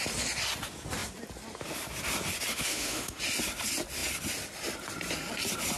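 Crunching and scraping of boots and gloved hands moving through deep snow, with the metal body-grip trap and its chain clinking as it is pulled from the trap box, including one sharp click about halfway through.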